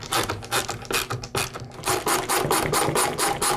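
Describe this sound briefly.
Screwdriver driving screws into the plastic handle of a miter saw: a long run of rapid, even clicks, broken by a few short pauses as each screw is finished.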